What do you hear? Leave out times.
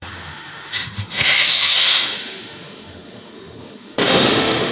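Kwitis, small Filipino bottle rockets, launched one after another.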